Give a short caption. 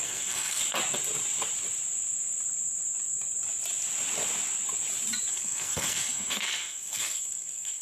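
A steady high-pitched insect drone runs throughout. Over it come scattered sharp knocks and snaps from a long-pole harvesting sickle (egrek) working at a tall oil palm's fruit stalks and fronds.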